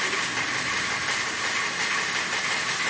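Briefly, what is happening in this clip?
A machine running steadily with a hiss.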